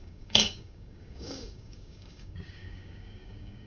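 One sharp click of a clear plastic craft piece handled on the table, followed by a soft hushing sound and then quiet room tone.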